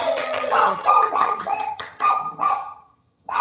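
Clapping with excited high-pitched calls, first a long falling one and then a quick run of short ones, stopping about half a second before the end.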